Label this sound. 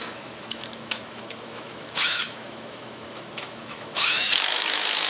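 power drill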